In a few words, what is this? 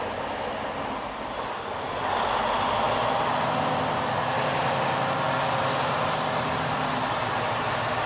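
truck engine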